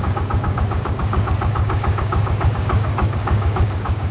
Fangyuan Township, Changhua County - Small truck traveling on the sea
Small truck traveling on the sea, Zoom H6